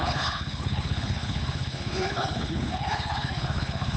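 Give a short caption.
Trials motorcycle engine idling steadily with a fast, even pulse.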